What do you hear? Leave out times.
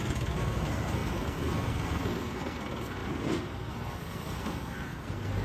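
Outdoor ambience: a steady low rumble of engines with occasional bird calls.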